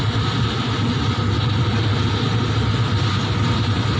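A steady low machine hum, unbroken throughout.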